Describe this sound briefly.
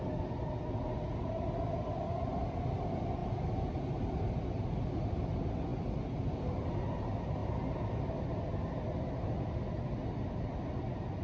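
SkyTrain car running through an underground tunnel, heard from inside the car.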